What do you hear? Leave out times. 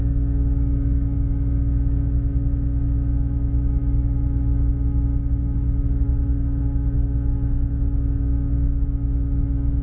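Car ferry's diesel engines running under way, a steady low drone with a constant hum on top.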